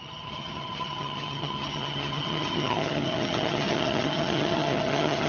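MBTA Green Line light-rail train running along the tracks, growing louder over the first two seconds. Its electric drive gives a steady whine that steps down in pitch about three seconds in, over a rumble of wheels on rail.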